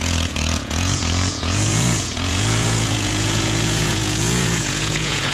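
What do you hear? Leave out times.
Stihl KM 131 R KombiMotor's 4-MIX engine running a trimmer attachment under load, revving up and down as the line cuts through weeds and brush.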